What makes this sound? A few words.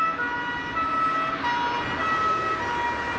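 fire truck siren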